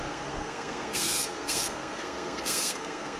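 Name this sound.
spray paint can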